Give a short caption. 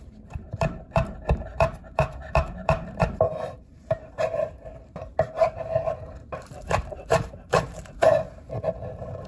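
Kitchen knife chopping vegetables on a wooden cutting board.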